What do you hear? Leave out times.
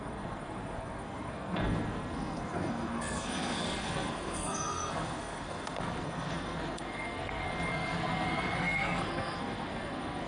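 Class 390 Pendolino electric train coming along the platform line: a steady low rumble of wheels and running gear that slowly grows louder.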